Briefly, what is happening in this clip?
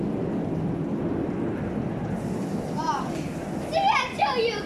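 Raw salmon chunks sizzling in a hot wok, a steady frying noise.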